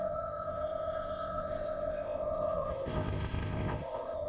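A rider yelling one long, held 'aaah' that rises in pitch at the start and falls away about three seconds in, then a second, shorter yell near the end. Underneath is a steady low rush of water and wind noise on the microphone as the tube slides down the enclosed water slide.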